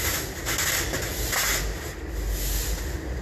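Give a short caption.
Letter-shaped molds being set down and shifted by hand on a vacuum-forming machine's perforated platen: scattered light knocks and scrapes, with several sharper knocks spread through.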